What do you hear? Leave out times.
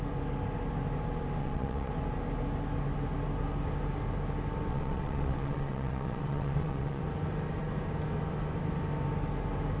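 Diesel city bus running along its route, its engine and drivetrain holding a steady drone, with a faint whine that drifts slightly up and down in pitch.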